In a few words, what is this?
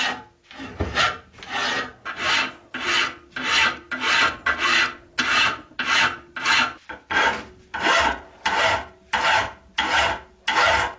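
metal file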